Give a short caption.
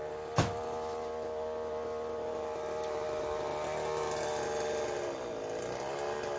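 Chainsaw running steadily at high revs.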